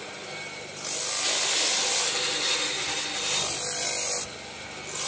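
Electric sanding drum running steadily while a Turkish bow is worked against its abrasive. The grinding hiss swells for a few seconds at a time as the bow is pressed on, and drops back to the motor's hum between passes.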